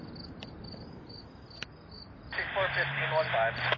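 Crickets chirping steadily in a high pulsing rhythm, about three chirps a second. Near the end, a burst of about a second and a half of railroad scanner radio, hiss with a faint garbled voice, ends with a click.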